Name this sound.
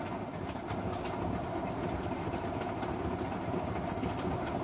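washing machine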